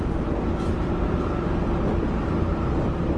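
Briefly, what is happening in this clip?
Volvo B7TL double-decker bus running along, heard from inside on the upper deck: a steady engine and drivetrain drone with a slight whine from the engine cooling fan.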